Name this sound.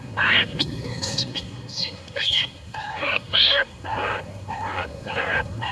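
animal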